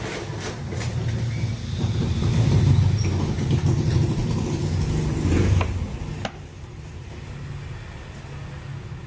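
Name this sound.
engine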